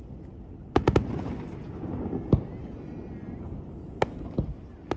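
Aerial fireworks bursting: a quick run of three sharp bangs about a second in, then single bangs every second or so, over a continuous low rumble of the display.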